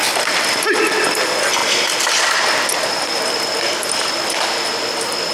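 Indoor arena ambience during a cutting-horse run: scattered knocks and clatters, with a brief louder sound about a second in, over a faint steady high-pitched whine.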